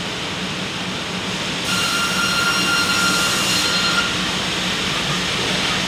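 Sawmill machinery running: a steady mechanical din over a constant low hum. About one and a half seconds in it gets louder, as a steady high whine and a hiss come in.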